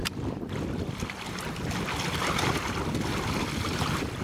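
Wind buffeting the microphone over small waves washing in shallow water, with a single short click near the start.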